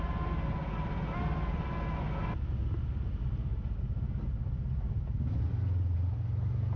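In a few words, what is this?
UTV engine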